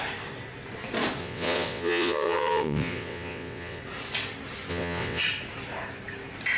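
A person hissing sharp breaths in and out through the mouth against the heat of spicy food, then a short groaning vocal sound that slides down in pitch about one and a half seconds in. A few sharp mouth smacks or clicks follow in the second half.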